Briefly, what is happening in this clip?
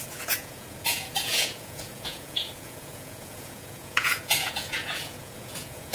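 Kitchen knife slicing through bok choy on a plastic cutting board: irregular crisp cuts through the stalks and leaves, with the blade tapping the board, broken by a couple of short pauses.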